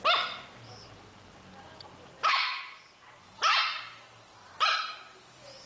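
Small poodle-type dog barking four sharp barks at a cat, each bark dropping in pitch, spaced about one to two seconds apart; play barking.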